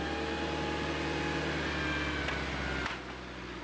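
A vehicle engine running steadily at close range, which drops off abruptly about three seconds in to a quieter running hum.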